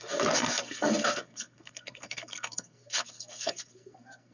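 Typing on a computer keyboard: a loud, quick run of keystrokes in the first second and a half, then two softer bursts of key clicks.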